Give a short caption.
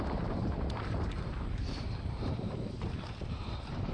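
Wind buffeting the microphone of a mountain bike's action camera during a fast downhill run, over the steady rumble of knobbly tyres on a dirt trail and scattered clicks and rattles from the bike.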